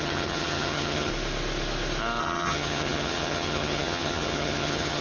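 Honda H22A four-cylinder engine of a 1995 Civic idling steadily a few minutes into its first cold start of the day. A short steady hum-like tone sounds about halfway through.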